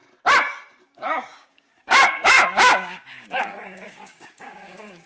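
Small dogs play-fighting, one barking: two sharp barks in the first second and a half, then three quick loud barks about two seconds in, followed by softer, quieter vocalizing.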